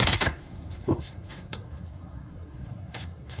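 A deck of cards being shuffled by hand, with a quick burst of riffling right at the start, a single knock about half a second in, then softer scattered card slides and taps.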